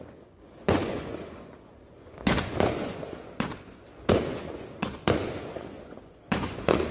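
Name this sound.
fireworks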